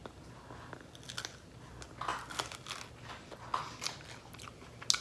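A person biting into and chewing a toasted mini bagel pizza snack (Bagel Bites), with soft, irregular crunching and mouth sounds and a sharper crunch near the end.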